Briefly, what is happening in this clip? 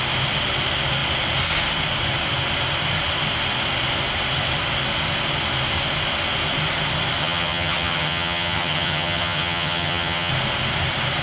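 TIG welding arc on steel square tubing, hissing steadily.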